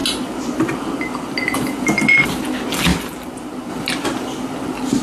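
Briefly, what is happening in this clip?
A person eating salad close up: utensils clicking and scraping in a paper takeout bowl, with chewing. Scattered short clicks and soft crunchy bursts come and go throughout.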